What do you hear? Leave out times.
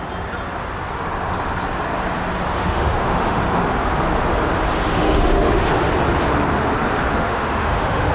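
A road vehicle passing by.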